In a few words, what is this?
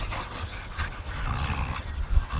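dog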